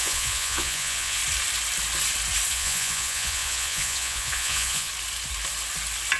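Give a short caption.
Beef chunks and browned onion sizzling steadily in hot oil in a nonstick frying pan. A plastic spatula stirs them, with occasional scrapes and taps against the pan.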